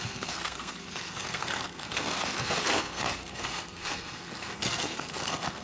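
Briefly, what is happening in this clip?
Tissue paper crinkling and rustling as it is unwrapped by hand.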